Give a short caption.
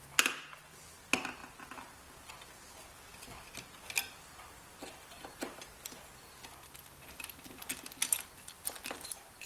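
Small metal parts and hand tools clinking and knocking irregularly against a cast-iron bearing base and wooden bench as clamps and washers are taken off a freshly poured babbitt main bearing.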